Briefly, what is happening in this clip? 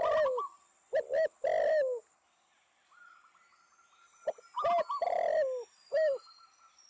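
Recorded dove calls from spotted, red collared and zebra doves mixed together.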